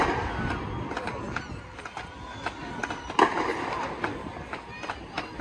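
Fireworks going off: a sharp bang right at the start and another about three seconds in, with smaller cracks and crackling between. Spectators' voices are heard throughout.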